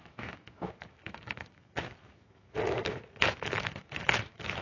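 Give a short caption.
Plastic courier mailer crinkling and crackling as it is handled and picked open by hand.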